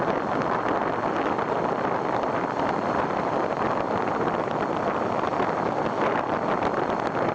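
Wind rushing over the microphone of a hand-held camera on a moving motorbike: a loud, steady rushing noise that does not change.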